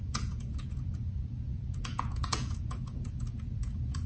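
Bluetooth computer keyboard being typed on: irregular key clicks in quick runs, with a cluster of keystrokes about halfway through, over a steady low hum.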